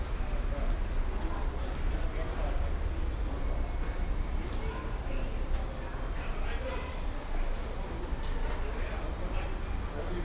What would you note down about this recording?
Binaural recording of a metro ride trip above ground with line 6 from Cambronne to Bir Hakeim. Recorded with Soundman OKM on Sony PCM D100